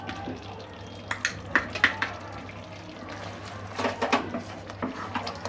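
A wooden spatula stirring and scraping a thick masala in a pan, with several short scrapes and knocks, under a steady low hum.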